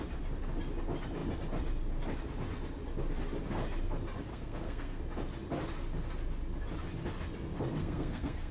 Sofia, Bulgaria - Train sounds
Train leavung from Sofia to the seaside. recorded with zoom h1
26 August 2016